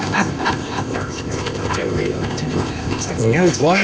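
Background voices and chatter around a card table, with a few faint clicks in the first second and a louder voice near the end.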